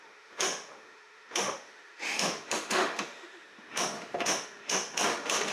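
Hand crank of a capsule-toy (gashapon) vending machine being turned, its mechanism giving sharp ringing clicks: three single clicks about a second apart, then a fast run of clicks for about four seconds.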